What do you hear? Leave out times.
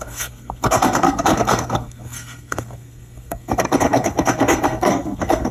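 A coin scraping the coating off a paper scratch-off lottery ticket, in about five short bouts of rasping with pauses between.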